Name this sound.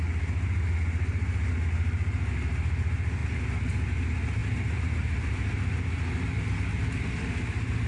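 diesel locomotive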